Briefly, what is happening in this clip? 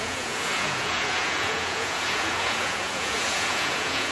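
Fireworks on a pyrotechnic castle tower.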